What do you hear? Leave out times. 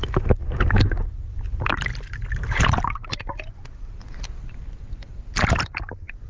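Muffled water noise picked up by an underwater camera in its housing as it is pulled up through the water: a steady deep rumble with irregular gurgles and knocks.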